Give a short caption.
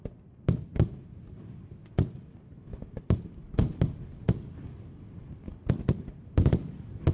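Aerial firework shells bursting in a steady barrage.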